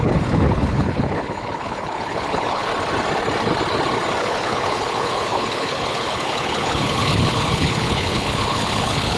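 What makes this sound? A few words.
truck engine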